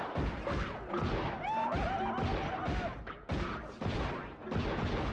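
A rapid string of loud thuds and bangs that starts suddenly and runs almost without a break, with a wavering pitched sound in the middle.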